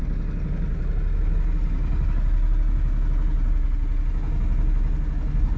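Boat engine running steadily with a low drone. It drops away abruptly near the end.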